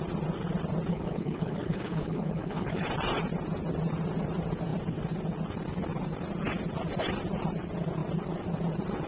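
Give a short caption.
A boat engine runs steadily as a constant drone, with a few short knocks on the boat as the arrowed alligator gar is handled.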